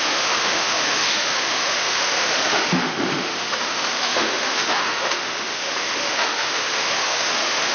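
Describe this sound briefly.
Sawmill machinery running in a loud, steady din, with chain conveyors and rollers moving logs and cants.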